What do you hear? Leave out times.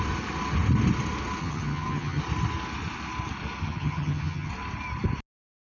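Distant garbage truck running, heard under a low rumble of wind on the microphone.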